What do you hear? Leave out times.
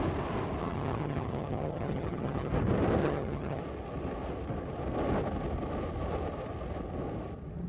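Wind buffeting the microphone from a moving vehicle, over a steady rumble of road and engine noise.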